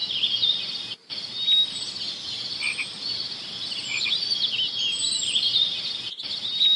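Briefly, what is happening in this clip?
Night chorus of small frogs: many rapid chirping calls overlapping in a steady high-pitched din.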